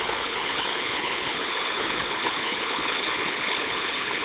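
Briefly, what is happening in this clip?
Greenworks 40V battery-powered 12-inch electric chainsaw.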